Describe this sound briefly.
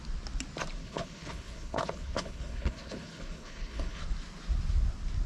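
Gloved hands scrunching a bleach-wet shirt and squirting bleach from a small squeeze bottle.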